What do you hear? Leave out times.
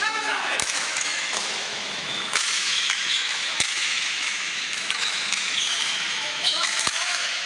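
Live ball hockey play in an arena: sticks clacking against the plastic ball and each other, the ball smacking the boards, and players shouting to one another.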